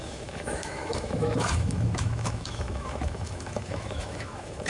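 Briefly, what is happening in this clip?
Wood fire crackling in a clay stove, with scattered sharp pops.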